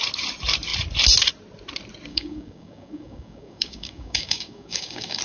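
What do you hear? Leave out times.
Plastic toy packaging being torn open and crinkled in short bursts.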